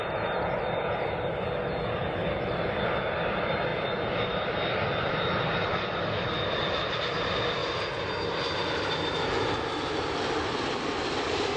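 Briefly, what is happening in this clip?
Qantas Airbus A330-300 passing low overhead on landing approach.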